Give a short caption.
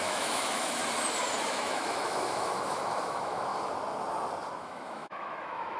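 A KTR8000 diesel limited express train approaching and passing close by.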